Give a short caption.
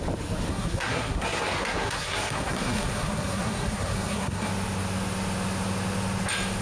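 Tracked hydraulic excavator's diesel engine running while its bucket works at a concrete slab, with repeated knocks and crunches of the bucket on the concrete. The engine settles into a steady, even hum in the later part.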